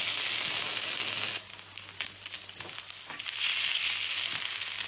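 Rice masa batter sizzling as it fries in a multi-cup masa pan, a steady hiss with scattered small pops. The sizzle drops suddenly in level about one and a half seconds in, then carries on quieter.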